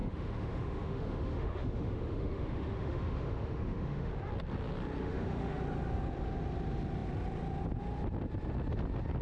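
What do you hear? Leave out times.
Rental go-kart's motor running at racing speed, its pitch dipping and rising as the kart slows for corners and accelerates out of them, with wind buffeting the microphone.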